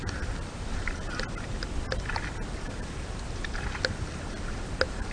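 Low rumble of wind on the microphone with scattered faint clicks, aboard a small outrigger boat on a river.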